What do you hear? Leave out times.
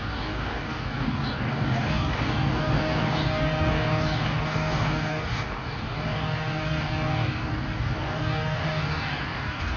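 Boeing 777's jet engines heard from the ground as the airliner climbs away after take-off.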